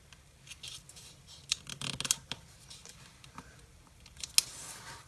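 Origami paper crackling and rustling faintly under fingertips as a folded flap is pressed and creased flat, with a cluster of crinkles about one and a half seconds in and a sharp click about four and a half seconds in.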